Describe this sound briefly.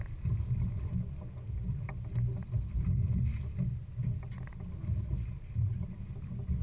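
Boat noise at sea.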